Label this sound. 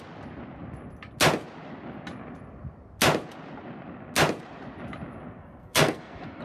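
rifle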